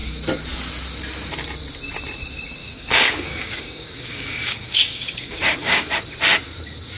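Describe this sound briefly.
Small wooden offcuts and a wooden strip being handled and set on a mitre saw's table: scattered light wooden knocks, clatters and rubbing, with the saw switched off. A faint steady high whine sits underneath.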